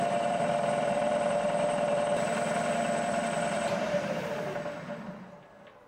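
Bridgeport milling machine spindle running steadily with a thin high whine while it drives an M6 spiral point tap. About three and a half seconds in, its tone starts to fall in pitch as the spindle winds down, and the sound fades out near the end.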